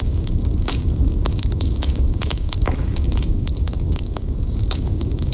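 Wood campfire crackling, with many sharp pops and one loud pop about two and a half seconds in, over a low steady rumble.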